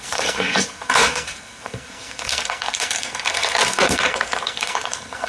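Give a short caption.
Pens, markers, scissors and other stationery clattering and knocking as they are rummaged out of a pencil case and set down on a desk, with rustling between the irregular clicks.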